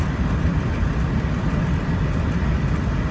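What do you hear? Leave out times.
Cabin noise of an Airbus A380 taxiing, heard from a window seat over the wing: its Rolls-Royce Trent 900 engines running with a steady low rumble from the rolling aircraft.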